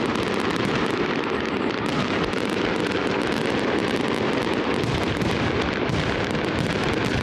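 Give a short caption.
Fireworks show: a run of separate loud bursts.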